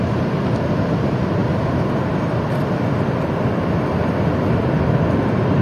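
Ocean surf breaking on a pebble shore, a steady wash of waves with no pause.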